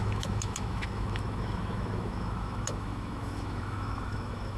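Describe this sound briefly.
Fishing rod and reel being pulled from a rod holder on a boat.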